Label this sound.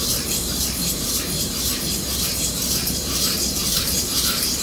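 knife sharpening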